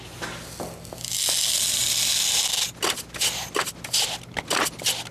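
Dry sand poured from a steel cup through a plastic funnel into a steel exhaust tube, a steady hiss for about a second and a half, followed by a run of sharp clicks and taps. The tube is being filled with sand to pack it for hand-bending.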